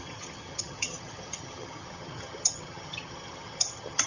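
A few scattered light clicks over a faint steady low hum; near the end, chopsticks stir raw marinated shrimp in a bowl with soft wet clicks.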